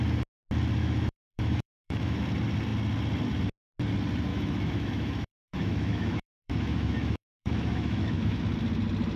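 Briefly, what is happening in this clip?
Steady engine and road noise heard from inside a vehicle driving along an open road, a constant low drone.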